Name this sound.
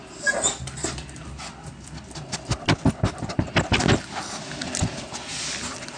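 dog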